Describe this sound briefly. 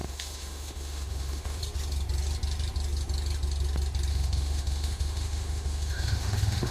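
Carburetted Saab 900's four-cylinder engine running steadily through a homemade twin-pipe 'shotgun' exhaust with the last muffler removed, giving a deep, open exhaust note.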